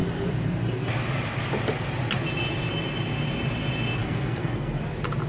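Steady low background rumble, with a few faint clicks and a faint high tone held for under two seconds near the middle.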